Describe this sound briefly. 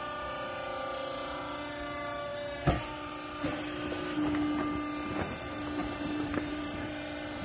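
A vertical hydraulic cloth baler's pump motor runs with a steady hum.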